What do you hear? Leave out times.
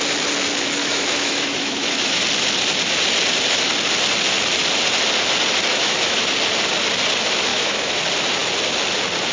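Heavy, steady wind rush over the rider's camera at highway speed on a Honda CBR954RR, with the bike's inline-four engine running as a faint steady note beneath the wind.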